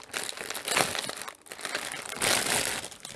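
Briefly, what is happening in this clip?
Small clear plastic bags of diamond-painting drills crinkling as hands shuffle and sort them, in an uneven run of rustles that swell and fade.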